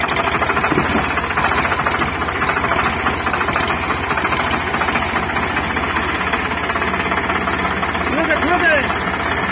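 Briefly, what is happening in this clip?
Eicher 5660 tractor's diesel engine running hard with a rapid, steady clatter, heard close up, as the mired tractor tries to drive out of deep mud.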